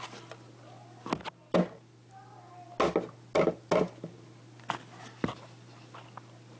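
A series of about seven sharp, separate taps and knocks, roughly a second apart, against a low steady hum.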